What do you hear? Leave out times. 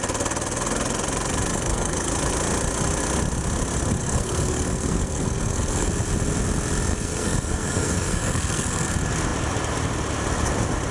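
Go-kart's Predator single-cylinder four-stroke engine at full throttle, accelerating from a standstill.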